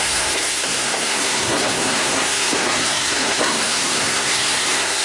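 A row of firework fountains spraying sparks with a loud, steady hiss.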